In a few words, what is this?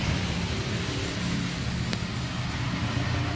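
vehicle engine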